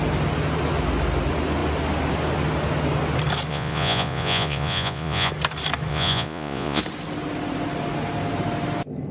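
A workshop heater runs with a steady hum. From about a third of the way in, a ratchet clicks in quick runs as it turns the oil sensor fitting on the oil filter housing of the BMW E30's engine.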